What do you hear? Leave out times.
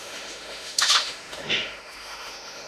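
Shallow muddy water sloshing and splashing as hands grope through it, with scattered drips and trickles.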